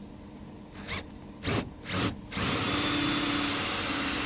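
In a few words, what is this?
cordless drill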